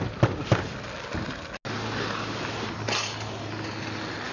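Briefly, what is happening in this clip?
Inline skate wheels rolling over concrete and wooden skatepark ramps.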